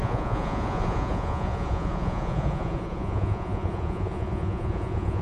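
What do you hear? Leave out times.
2001 New Holland TL100 tractor's Iveco 3.9-litre diesel engine running as the tractor drives around, its engine note shifting in pitch a few times.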